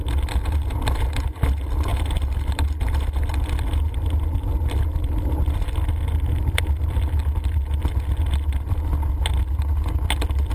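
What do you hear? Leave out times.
Mountain biking heard through an action camera's microphone: a steady low wind rumble, with the rattle and crunch of tyres and bike over a stony gravel track.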